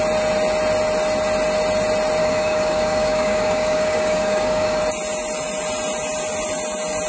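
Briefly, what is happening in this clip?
Parkside PBTS 370 B2 belt and disc sander.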